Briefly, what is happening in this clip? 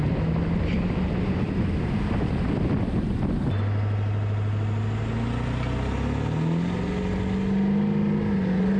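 Ford 7.3 L Powerstroke turbodiesel V8 on a performance tune, accelerating hard: the engine note climbs with the revs and drops back at each shift, over several short passes that cut abruptly from one to the next.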